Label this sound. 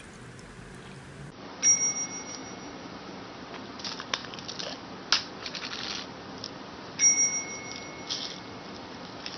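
bell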